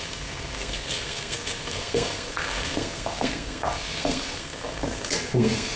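Hands working raw chicken skin: soft wet squishing and faint scattered ticks as spice rub is pushed under the skin of a whole raw chicken, more of them in the second half, over a steady low hum.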